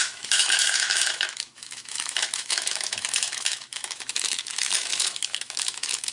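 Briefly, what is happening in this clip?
Plastic M&M's candy wrapper crinkling and tearing as it is opened by hand.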